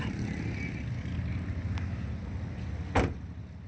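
A vehicle engine idling with a steady low hum, and one sharp knock about three seconds in.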